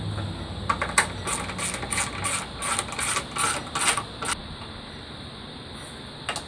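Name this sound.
ratchet wrench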